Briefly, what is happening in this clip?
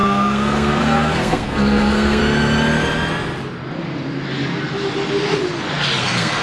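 The swapped-in VR38DETT twin-turbo V6 of a Nissan 200SX, heard from inside the cockpit, revving up and down and held high for long stretches while drifting, with a few sharp cracks.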